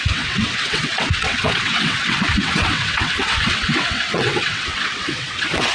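Wood cooking fire burning with a soft steady hiss and scattered light crackles and ticks.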